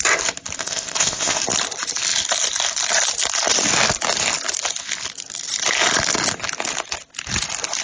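Clear plastic wrapper on a pack of trading cards crinkling and tearing as it is peeled open by hand, an irregular crackle with louder stretches around the middle and again about five and a half seconds in.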